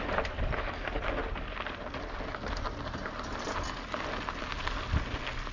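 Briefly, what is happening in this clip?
Bicycle tyres crackling over a sandy dirt road, with many small ticks over a low, steady rumble.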